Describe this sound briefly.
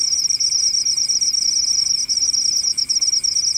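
Night chorus of crickets, a steady high-pitched trill that never breaks, with a fainter, lower trill underneath.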